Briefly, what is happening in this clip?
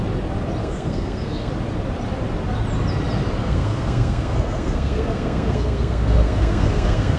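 Outdoor city ambience: a steady low rumble of traffic, with small birds chirping now and then.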